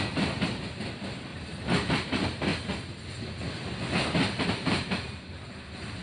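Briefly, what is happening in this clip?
Freight train of loaded open-top coal cars rolling past close by.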